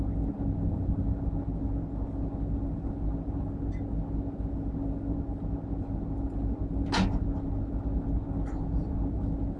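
Steady low mechanical hum holding one tone over a rumble, with a single sharp click about six and a half seconds in.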